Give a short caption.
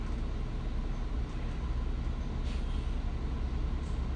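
Inside a 2015 Nova Bus LFS under way.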